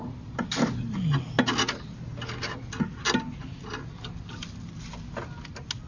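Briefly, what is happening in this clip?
Irregular clicks and knocks as a brake master cylinder is handled and fitted onto the brake booster's studs, with metal and plastic parts tapping together. A steady low hum runs behind them.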